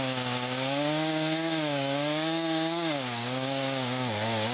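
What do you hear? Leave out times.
Two-stroke chainsaw mounted in a chainsaw mill, running at full throttle as it rips lengthwise through a large timber beam. The engine note sags briefly a few times as the saw is loaded in the cut.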